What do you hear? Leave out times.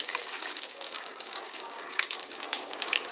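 Running tap water splashing onto a smartphone and a wet tiled floor: a steady spatter of falling drops.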